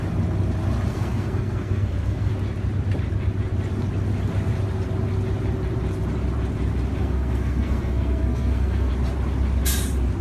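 Winton diesel engine of a classic motor yacht idling with a steady low rumble. About nine and a half seconds in there is a short hiss, like a release of air, and the low rumble changes slightly just after it.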